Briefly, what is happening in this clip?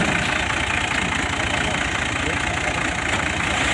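Diesel tractor engine idling steadily.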